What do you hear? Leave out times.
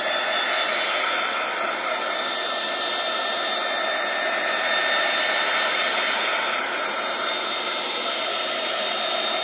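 Handheld craft heat gun running steadily, blowing hot air to dry wet watercolour paint on paper: a rush of air with a steady high whine from its fan motor.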